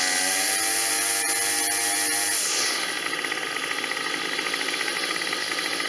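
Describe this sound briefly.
Two small two-stroke string trimmer engines, a Troy-Bilt and a Homelite, running together.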